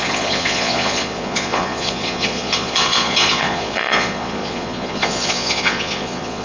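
Hot oil sizzling steadily around fried chicken wings. Partway through come a few light clicks and knocks as a wire skimmer tips the fried pieces onto a plate, with one louder knock just past the middle.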